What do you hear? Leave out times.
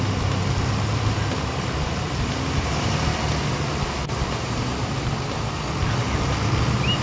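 Monster truck engine running steadily under load as the truck drives afloat through a lake, its giant tires churning and splashing the water.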